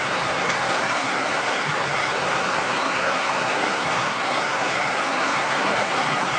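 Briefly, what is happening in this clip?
Shallow stream rushing and splashing over rock ledges, heard close to the water.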